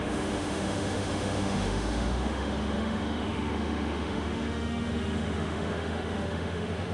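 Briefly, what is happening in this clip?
Coal train hopper wagons rolling past at speed, their wheels squealing in a set of steady high tones.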